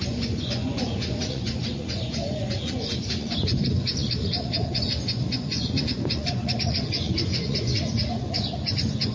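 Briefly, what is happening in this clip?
Outdoor birdsong: low, wavering cooing or hooting calls repeat through a steady, rapid high-pitched chirring, over a low rumble.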